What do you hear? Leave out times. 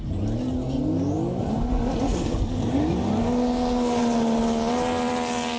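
Racing jet skis at full throttle in a drag run.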